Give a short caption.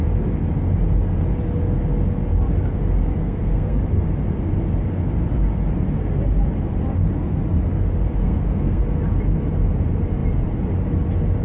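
Steady deep rumble of engine and airflow noise heard inside the cabin of an Airbus A320-214 with CFM56-5B engines, on final approach with flaps extended. A faint steady hum runs through it.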